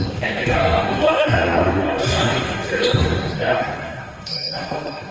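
Basketball dribbled on a hardwood sports-hall floor, several irregular bounces echoing in the large hall.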